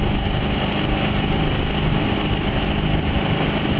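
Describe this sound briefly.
Bawad mud motor, a swamp-going outboard boat engine, running steadily at an even, unchanging speed.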